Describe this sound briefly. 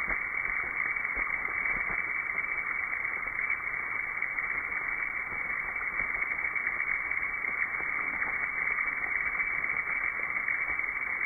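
Slowed-down, steady rushing noise of a mass bat emergence: thousands of Mexican free-tailed bats streaming out of a cave mouth, their wings and calls blurred together.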